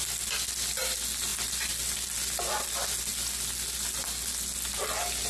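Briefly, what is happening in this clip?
Quesabirrias frying in birria consommé fat in a nonstick pan, a steady sizzle, with a few short clicks and scrapes as they are lifted out with a spatula.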